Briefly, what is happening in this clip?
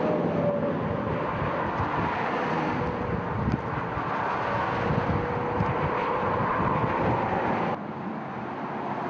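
Exotic sports car engines on a highway.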